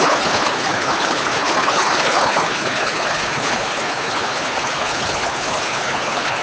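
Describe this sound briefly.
Rocky stream rushing over rocks in a steady, loud flow.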